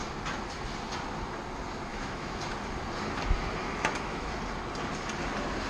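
Heavy rain drumming on a steel shipping-container house, a steady rushing rumble with scattered sharp ticks of drops striking, and a dull thump a little past halfway.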